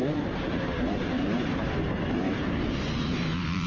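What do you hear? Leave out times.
Off-road dirt bike engine under hard riding, its pitch repeatedly climbing and dropping as the rider works the throttle and shifts.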